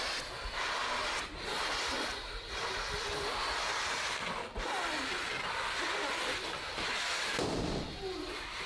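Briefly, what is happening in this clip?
A noisy jumble of people eating rice as fast as they can.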